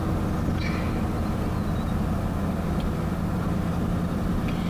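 A car's engine and tyre noise, heard from inside the cabin while driving: a steady low rumble.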